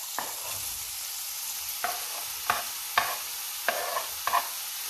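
Champignon mushrooms frying in butter in a frying pan, with diced onion being added and stirred in with a wooden spatula. A steady soft sizzle runs throughout, broken by about six short scrapes and knocks of the wooden spatula.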